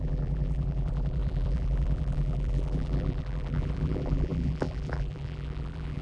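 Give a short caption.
A small engine running steadily at constant speed with a low hum.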